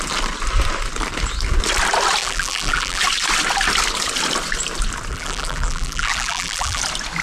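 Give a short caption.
Bathwater scooped by hand from a basin and splashed over the body while rinsing off, trickling and dripping in repeated irregular bursts.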